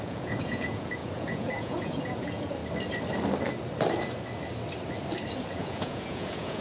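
Light metallic jingling and rattling from a wheeled shopping trolley and suitcase being pulled over pavement, over a steady street noise.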